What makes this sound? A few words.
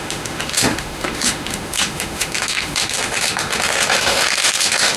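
plastic packaging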